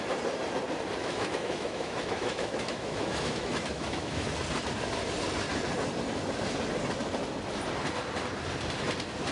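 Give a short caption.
Freight cars of a Union Pacific train rolling past close by: a steady roar of steel wheels on rail with rapid clickety-clack over the rail joints.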